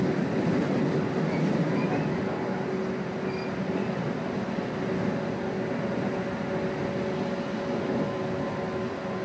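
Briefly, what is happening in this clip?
JR 115 series electric multiple unit heard from inside the car as it runs along.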